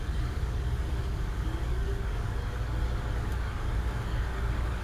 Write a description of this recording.
Morning road, Outside the convenience store, Binaural recordings, Sony PCM D100+ Soundman OKM II